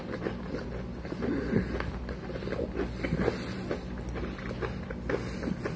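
A person chewing a mouthful of crispy breaded fried chicken: many small, irregular crunches.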